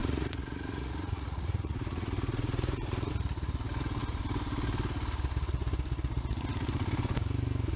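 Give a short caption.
Royal Enfield Himalayan's single-cylinder engine running on a dirt trail, the pitch rising and falling as the throttle opens and closes, over a steady low rumble.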